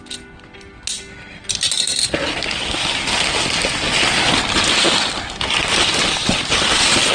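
Plastic courier mailer bag being cut open and pulled off a cardboard box. There are a few light clicks at first, then dense crinkling and rustling of the plastic from about one and a half seconds in.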